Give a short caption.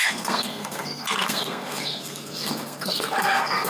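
A rainbow lorikeet clambering about its wire cage: its beak and feet clink on the metal bars and steel bowl.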